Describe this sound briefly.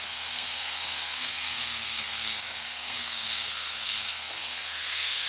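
Electric arc welding crackling steadily.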